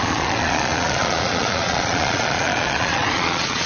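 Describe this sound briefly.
Steady low drone of shop machinery.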